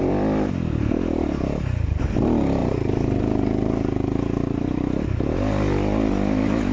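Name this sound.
dirt bike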